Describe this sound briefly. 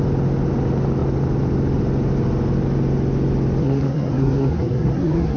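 Light helicopter running steadily, heard from inside the cabin: a loud, constant drone of engine and rotors with a strong steady hum.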